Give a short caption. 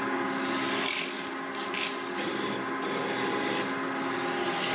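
CNC metal spinning lathe running, its forming roller pressing and rubbing a sheet-metal blank down over the spinning mandrel. A steady machine hum with several held tones under a continuous scraping rub, with scattered short clicks.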